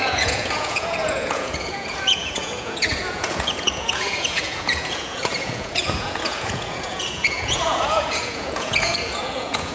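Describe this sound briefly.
Badminton doubles play in a large sports hall.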